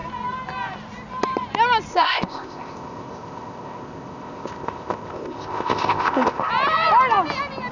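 Women cricketers' voices calling out on the field in short high shouts. A single sharp knock of bat on ball comes about six seconds in, followed by more calls.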